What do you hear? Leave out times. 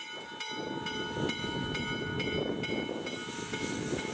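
Western Maryland 1309, a 2-6-6-2 articulated steam locomotive, working away under steam. Its exhaust beats are uneven, and there is a loud, continuous hiss of steam from around the cylinders. Several steady high-pitched tones run underneath.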